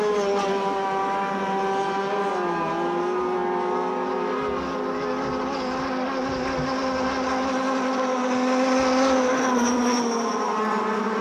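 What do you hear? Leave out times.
Engines of several large petrol-powered RC race boats running at high revs together, their pitch rising and falling as the boats speed up, pass and turn.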